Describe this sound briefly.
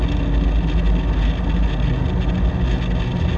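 A car's engine running steadily as it drives along a road, heard from a camera mounted on its front fender: a low engine drone mixed with the rush of wind and tyre noise.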